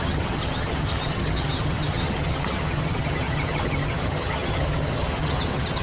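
Woodland ambience: a steady high insect drone, with birds chirping in short runs in the first half and again near the end, over a constant low rumble.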